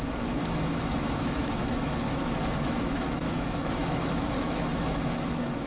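A motor running steadily nearby with a low, even drone.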